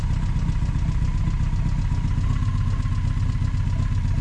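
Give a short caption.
Classic Mini's freshly built 1330 A-series four-cylinder engine running.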